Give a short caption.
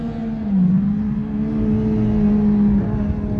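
Track-day cars lapping a race circuit, engines revving up through the gears.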